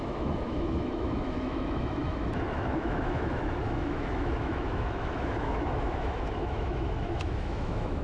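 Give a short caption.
Electric hub motor of a Juiced HyperScrambler 2 e-bike whining under power, the whine climbing in pitch several times as the bike speeds up. A steady rushing noise runs beneath it.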